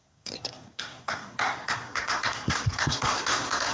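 Audience applause: a few scattered hand claps start about half a second in and thicken into steady clapping from a small crowd.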